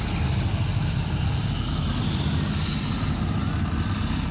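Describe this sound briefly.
Offshore racing catamaran's engines running hard as it accelerates away.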